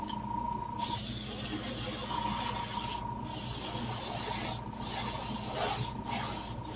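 Airbrush spraying paint onto a fishing lure: a high air hiss that starts about a second in and goes in five bursts, the first about two seconds long, with short breaks between.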